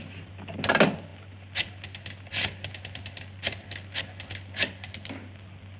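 Desk telephone handset lifted from its cradle with a clatter about half a second in, then a rotary dial clicking out a number in several quick runs of clicks, over a steady low hum.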